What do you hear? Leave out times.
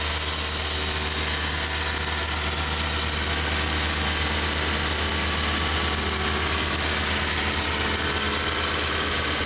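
Diesel engine of an Ingersoll Rand P185 portable air compressor running steadily, a constant low drone with a hiss above it.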